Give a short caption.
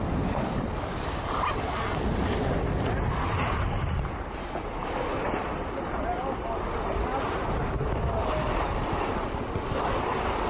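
Wind buffeting the microphone over the rush and splash of water along the hull of a sailing yacht under way, swelling and easing by turns.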